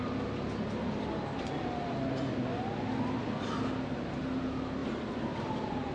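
A siren wailing slowly, its pitch falling for about two and a half seconds, rising for about a second, then falling again, over a steady low hum.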